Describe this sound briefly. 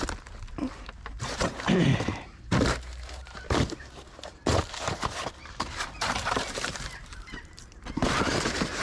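Cardboard boxes being stamped flat and crushed by hand, with irregular cracks, crinkling and knocks against a plastic wheelie bin as the flattened cardboard is pushed in.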